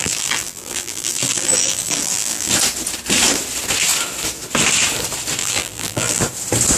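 Irregular footsteps and scuffs on stone stairs: short uneven knocks and scrapes, a fraction of a second to a second apart.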